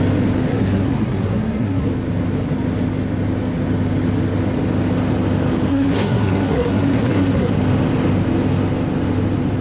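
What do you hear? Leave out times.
Cabin noise of an SL X10p electric railcar slowing to a stop at a station.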